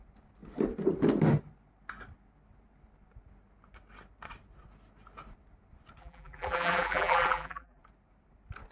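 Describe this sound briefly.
Plastic bottles holding liquid and mothballs being handled.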